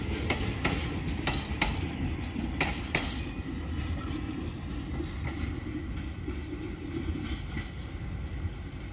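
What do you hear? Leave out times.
Loaded iron ore hopper wagons rolling past.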